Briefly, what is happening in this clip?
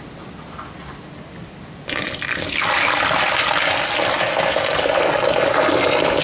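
Soy milk poured in a steady stream from a height into a pot, splashing onto the gypsum-and-cornstarch slurry at the bottom to set it as tofu pudding.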